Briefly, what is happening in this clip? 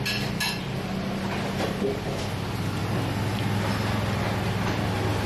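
A steady low hum.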